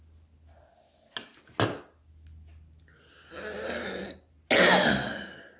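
A man coughing after drawing on a cigarette: two short sharp coughs about one and a half seconds in, then a longer cough about three and a half seconds in and the loudest one about four and a half seconds in, fading away.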